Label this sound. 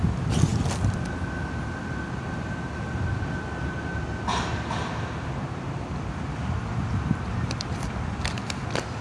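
outdoor ambience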